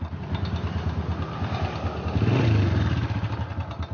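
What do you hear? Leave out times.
A 2007 Honda Supra Fit's four-stroke single-cylinder engine idling with a rough, ticking 'kletek-kletek' clatter around the cylinder head, revved up briefly several times. The clatter is typical of a noisy cam chain, which the mechanic goes on to find very slack.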